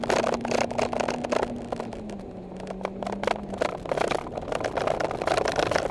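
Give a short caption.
2011 Mitsubishi Lancer Evolution X GSR's turbocharged 2.0-litre four-cylinder engine heard from inside the cabin while lapping a race track.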